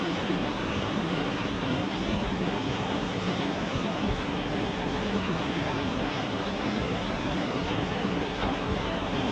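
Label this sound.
whitewater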